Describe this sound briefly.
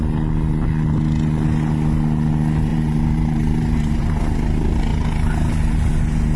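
Eurocopter EC145 rescue helicopter hovering at very close range: a loud, dense rush of rotor noise.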